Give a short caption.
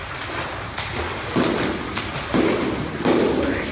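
A swimmer's overarm strokes splashing in pool water.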